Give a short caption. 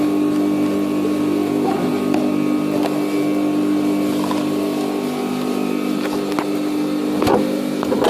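Electric sewing machine stitching free-motion embroidery, running fast in bursts: a short run, a brief stop.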